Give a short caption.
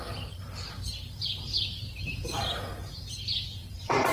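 Birds chirping over and over in the background.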